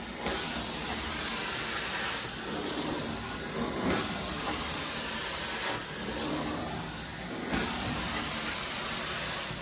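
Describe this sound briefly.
Carpet-cleaning extraction wand hissing with suction and spray as it is drawn across the carpet.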